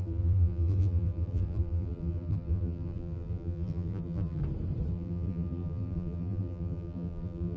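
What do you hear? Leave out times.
Cabin noise inside a jet airliner rolling out on the runway after touchdown: a steady low rumble from the engines and wheels that eases a little as the aircraft slows, with a steady hum and a fainter higher tone.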